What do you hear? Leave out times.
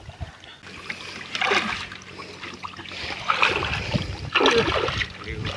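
Water sloshing and splashing as people wade through a shallow muddy canal, dragging a net on bamboo poles.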